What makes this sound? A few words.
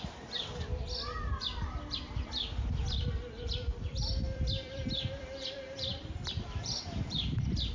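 bird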